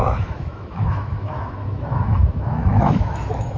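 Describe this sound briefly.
Dog whining during a tug game.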